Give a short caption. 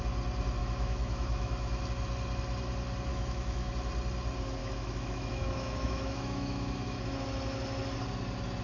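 Liebherr A 912 Compact wheeled excavator's diesel engine running steadily while its hydraulics work the boom and stick. Whining tones rise and fall in pitch as the arm moves.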